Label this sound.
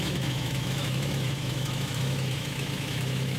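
car engine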